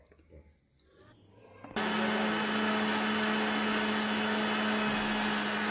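Electric mixer grinder grinding boiled fenugreek seeds in its jar: it starts suddenly about one and a half seconds in, runs steadily with a constant hum, and stops abruptly about four seconds later.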